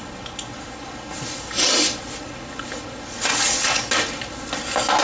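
A nylon shooting rifle rest being handled: fabric swishing and rustling in short bursts, with a sharp knock about four seconds in.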